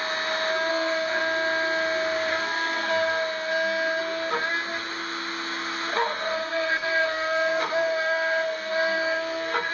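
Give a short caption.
Isel CNC gantry milling machine cutting aluminium: the spindle's steady whine over the chattering noise of the milling cutter in the metal.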